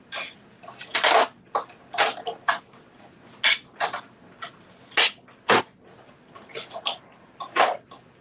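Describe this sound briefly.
Stampin' Up Cut & Emboss machine, a hand-cranked die-cutting machine, in use: irregular clicks and clacks as the plates and die are handled and cranked through.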